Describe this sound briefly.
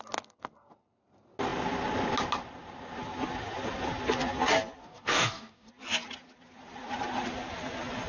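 A car tyre rolling over and crushing a series of objects, in separate stretches broken by short silences: walnut shells cracking in a fast run of crunches.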